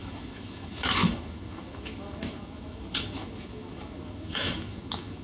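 Eating sounds: a handful of short clicks and smacks from hand, spoon and ceramic bowl and from chewing, spaced a second or two apart, the loudest about four and a half seconds in.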